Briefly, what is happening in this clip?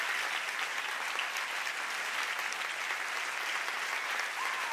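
A large audience applauding steadily and at length, with a few brief calls rising above the clapping.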